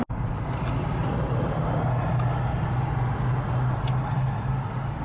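Steady low hum of a Toyota car's engine and road noise heard inside the cabin, with a few faint clicks. It comes in after a brief dropout right at the start.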